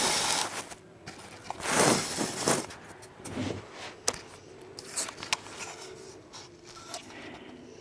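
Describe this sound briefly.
Rustling and scraping of the camera moving against carpet and under a bed.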